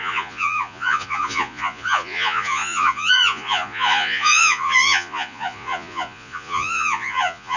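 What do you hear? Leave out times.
Three-week-old poodle puppies whimpering and squeaking in short, high-pitched calls that rise and fall.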